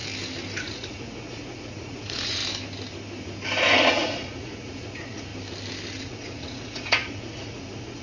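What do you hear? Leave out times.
Metal fluted pastry wheel rolled in repeated short strokes across soft bread dough, its wheel rattling on its axle, with a few sharp clicks as it is lifted and set down.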